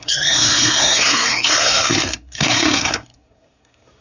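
Electric drill boring into solid oak beam. Its motor whine rises as it spins up, then sags and wavers as the bit labours in the hard wood. It stops about two seconds in, then runs again for under a second.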